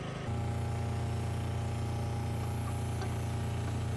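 Hand-held hydraulic hammer running, its steady hammering drone starting about half a second in over the hum of an engine-driven power unit.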